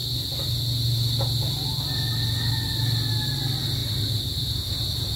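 Steady high-pitched drone of crickets over a low, steady hum. A faint, long, slightly falling whistle, likely a bird, comes about two seconds in.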